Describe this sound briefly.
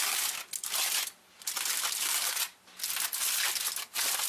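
Aluminum foil wrapping crinkling as it is pulled open by hand, in about four stretches with short pauses between them.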